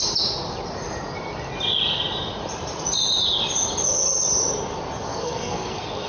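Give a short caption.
Many birds chirping and calling, with a few fast trills, over a steady background hiss.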